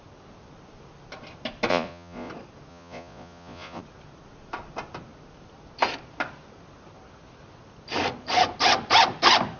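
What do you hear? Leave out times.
Galvanized sheet-metal stovepipe and wall-thimble parts being handled and fitted: scattered clanks, taps and scrapes of thin steel.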